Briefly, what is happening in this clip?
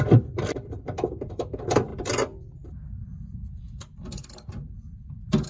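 Hand ratchet with a 10 mm socket clicking in repeated short runs as it loosens the seat-base bolts, each run a quick string of pawl clicks on the back-swing.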